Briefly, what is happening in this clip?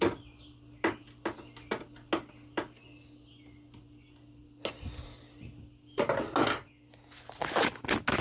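Scattered clicks and knocks of cable lugs, terminal bolts and hand tools being handled as cables are fastened to lithium battery terminals, over a faint steady hum.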